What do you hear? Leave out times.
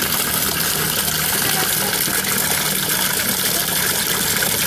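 Steady rushing and bubbling of water churning in an aerated live-fish tank, with a steady low hum underneath.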